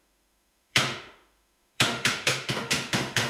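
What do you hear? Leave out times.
Hammer blows onto a CPU seated in a computer motherboard.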